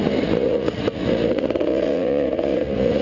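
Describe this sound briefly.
Onboard sound of a motocross bike's engine under hard riding, its pitch rising and falling over and over as the rider revs out of turns and backs off.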